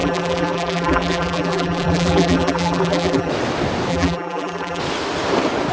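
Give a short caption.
Steady rush of wind and choppy water with wind buffeting the microphone, broken by several short thumps.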